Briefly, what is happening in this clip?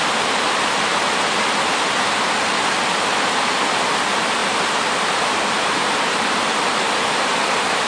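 River water pouring over a low weir, a steady rushing.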